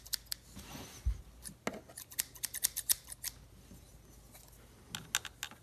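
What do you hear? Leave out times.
Scissors snipping at a plastic wire protector sleeve, the blades clicking shut several times.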